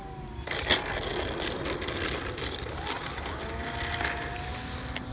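Radio-controlled model airplane's motor and propeller whining faintly as it speeds up along the ground on its takeoff roll, the pitch rising slowly.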